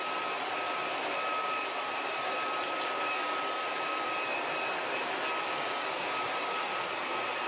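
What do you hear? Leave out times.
Battery-powered toy train motor running steadily: a constant high-pitched whine over a steady hiss and rattle.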